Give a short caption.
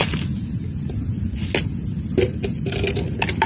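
Small fire of dry sticks crackling.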